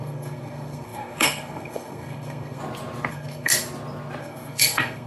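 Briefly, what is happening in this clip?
Silicone spatula knocking now and then against a glass bowl as blueberries are tossed in flour, about seven sharp clinks spread out, over a faint background.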